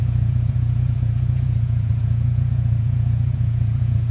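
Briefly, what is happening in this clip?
Renault Scenic engine idling steadily through a newly fitted baffle-less UltraFlow muffler: a low, even drone.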